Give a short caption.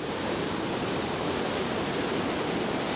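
Waterfall pouring steadily: a loud, even rush of falling water.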